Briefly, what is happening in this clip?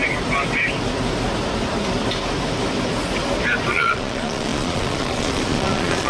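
Scattered distant voices calling out over a loud, steady background noise.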